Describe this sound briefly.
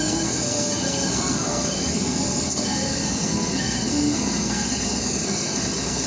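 Diesel locomotive arriving slowly, its engine running steadily as it hauls a train of stainless-steel passenger cars past, with the steady rumble of wheels on rails.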